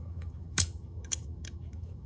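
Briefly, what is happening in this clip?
Pliers gripping and twisting a stuck screw out of a small metal part: irregular sharp metal clicks and snaps, over a steady low hum.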